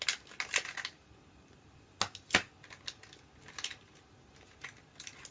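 Irregular light clicks and taps of small objects being handled close to the microphone, in scattered clusters, the loudest pair about two and a half seconds in.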